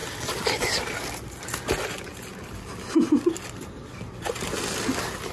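Black tissue paper rustling softly in a cardboard box as a cat paws at it. About three seconds in come three quick, short vocal sounds, the loudest thing here.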